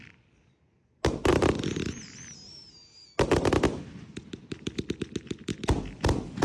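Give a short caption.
The Admiral, a 260-shot consumer firework cake, firing.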